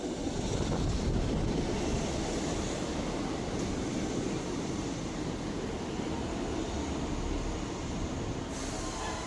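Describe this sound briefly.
A GWR Class 150 diesel multiple unit pulling into the platform.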